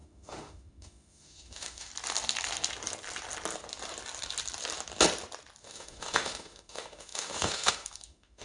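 Crinkly plastic packaging of a scent pack rustling and crackling as it is handled and opened. The crinkling thickens about one and a half seconds in, with a few sharper crackles, and dies away near the end.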